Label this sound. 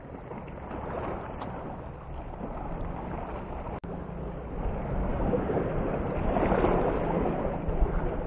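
wind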